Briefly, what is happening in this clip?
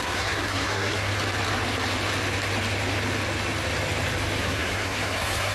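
Model trains running on the layout's track, among them a Rivarossi 0-4-4-0 Mallet pulling a long train of wagons: a steady rolling rattle of wheels on rail over a constant low hum.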